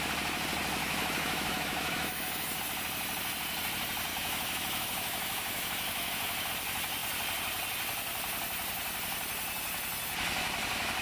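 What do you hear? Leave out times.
Large vertical sawmill band saw running steadily while its blade rips a teak beam lengthwise, a dense continuous sawing noise.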